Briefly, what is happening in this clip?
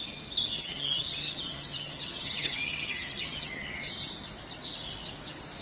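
Songbirds chirping and singing in short, rapid trills over a faint steady background.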